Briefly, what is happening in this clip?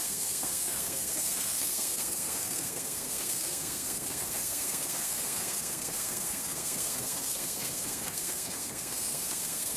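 Steam-hauled passenger train behind locomotive 621 running steadily, its wheels clattering over the rail joints.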